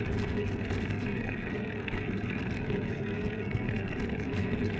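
Steady rushing wind and tyre rumble of a mountain bike in motion, picked up by a camera riding along on the bike.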